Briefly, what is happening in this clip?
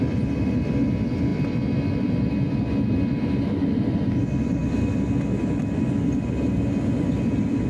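Airbus A320 jet engines heard from inside the passenger cabin during the climb.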